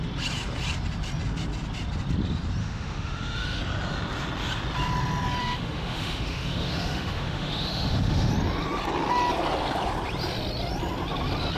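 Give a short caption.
Arrma Vorteks 1/10 electric RC truck driven hard on asphalt: the motor's whine rises and falls in pitch again and again as the truck accelerates and brakes through the turns, over a steady noise of tyres and air.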